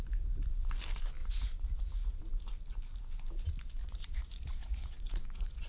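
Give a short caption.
A cat eating close to the microphone: a steady run of small chewing and biting clicks.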